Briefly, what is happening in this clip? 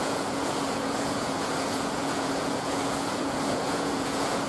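Steady hiss with a constant low hum, unchanging throughout, with no clicks or knocks standing out.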